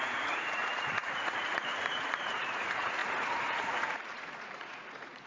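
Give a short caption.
Large concert audience applauding, with a few long high tones riding over the clapping.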